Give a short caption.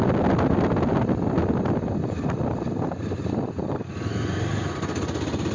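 Yezdi Adventure's single-cylinder engine running on the move with wind rush over the microphone, the motorcycle easing off and slowing on a rough road.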